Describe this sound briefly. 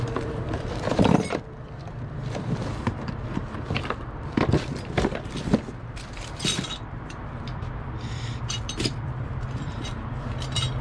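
Coins and small metal trinkets clinking and rattling as they are handled and rummaged through, a run of irregular clicks and knocks over a steady low hum.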